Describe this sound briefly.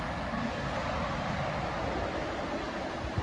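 Steady rushing noise of Muni Metro light-rail trains in an underground station, from one car standing at the platform and another approaching through the tunnel.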